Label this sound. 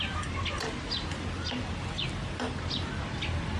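kitchen tongs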